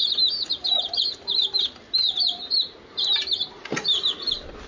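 Young chicks peeping over and over in short, high-pitched chirps, several a second, with a few soft low clucks from the mother hen. A single light knock about four seconds in.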